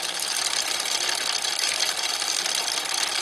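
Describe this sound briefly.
8mm cine projector running: a steady mechanical clatter with hiss.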